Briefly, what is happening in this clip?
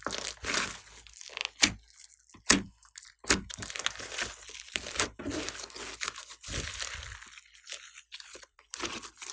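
Hands squeezing, pressing and stretching a big lump of glossy slime mixed with foam beads, making rapid, irregular sticky crackling and popping.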